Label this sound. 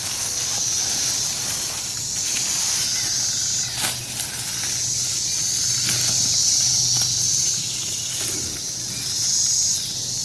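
insect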